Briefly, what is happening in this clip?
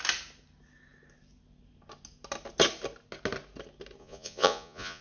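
Clear plastic display case being handled and prised open by hand.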